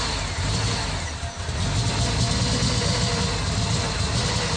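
Flooded Volkswagen Vanagon engine running after a restart, with a brief dip about a second in. It is still being brought back to firing on all cylinders as its injectors are plugged back in and the timing is adjusted.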